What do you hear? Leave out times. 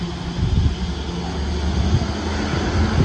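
A Sydney electric suburban train accelerating away.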